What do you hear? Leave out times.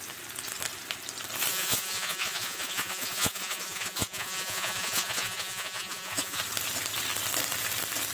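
Sliced onions sizzling and crackling in hot oil in a steel kadai, with the scrape and clink of a metal spoon stirring them now and then.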